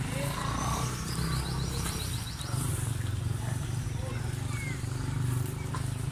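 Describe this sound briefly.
Outdoor ambience.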